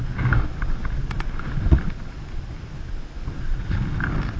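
Wind buffeting the microphone in an uneven low rumble, with a few short, sharp clicks and knocks as the fishing rod and spinning reel are handled.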